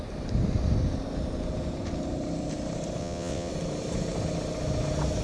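An engine idling steadily, a constant hum over an uneven low rumble.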